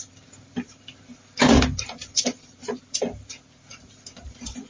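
Spatula knocking and scraping against a non-stick pan while stirring a thick jaggery and khoya (mawa) mixture: a few scattered knocks, the loudest a little under two seconds in, over a faint steady hum.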